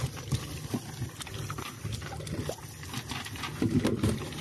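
Freshly netted red tilapia and tilapia flapping and slapping against the wet wooden boat deck inside a cast net: a run of irregular knocks and wet slaps, heaviest about three and a half seconds in.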